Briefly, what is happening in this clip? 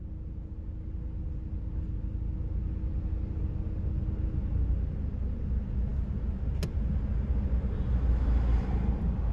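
Road traffic rumble from vehicles passing through the intersection, heard from inside a car stopped at a red light, growing steadily louder.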